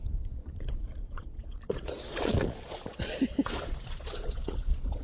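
Water splashing and sloshing as a pike thrashes in a landing net at the boat's side. A sharp knock comes about two seconds in, the splashing is loudest just after it, and small clicks of handling follow.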